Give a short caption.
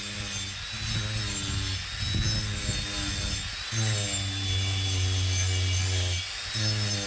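Parkside cordless angle grinder with a 125 mm rasping disc, grinding into soft pine. A rough, buzzing rasp comes and goes as the disc bites and lifts off. Each time it bears down, the motor's high whine dips in pitch, and it makes easy work of the wood.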